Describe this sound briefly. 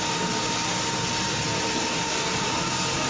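A small electric motor running steadily, with a thin whine over a hiss.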